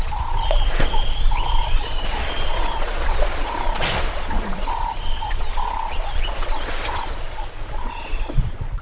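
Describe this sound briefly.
Wildlife calls from the riverbank.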